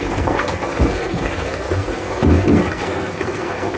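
Raw chicken pieces sliding off a plate into a pot of simmering tomato-chilli masala, with soft wet plops and two knocks about two and a half seconds in, over a steady low simmer.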